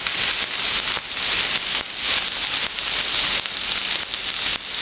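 Shrimp searing in a very hot cast iron pan (about 580 °F): a steady, even sizzle with a few faint crackles.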